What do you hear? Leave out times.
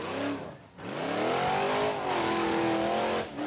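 Rock-crawling buggy's engine revving hard as it climbs a rock-ledge hill, the revs rising and falling again and again.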